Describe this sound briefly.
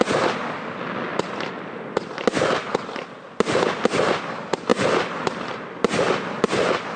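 Consumer fireworks firing a continuous barrage: a dense, rapid string of sharp bangs from launches and bursting shells.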